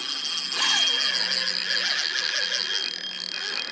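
Spinning fishing reel whirring steadily with a constant high tone as the line is worked. It stops near the end.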